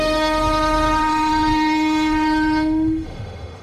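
Electric multiple-unit train's air horn sounding one long steady blast over the low rumble of the train running, cutting off about three seconds in.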